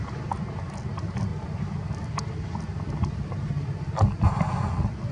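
Wind buffeting the microphone: a steady low rumble with scattered small clicks and a sharp thump about three and a half seconds in.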